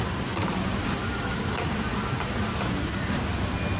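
Two sharp clicks of tableware, chopsticks against ceramic dishes, about half a second and nearly two seconds in, with a fainter tap after, over a steady background din of the dining room.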